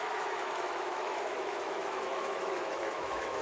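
Large baseball stadium crowd cheering in a steady, loud roar of many voices after a big hit.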